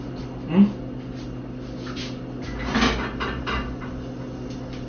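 A few light knocks and clatters as a frying pan is handled on the stove, over a steady low hum. About a second in, a short, loud rising pitched sound.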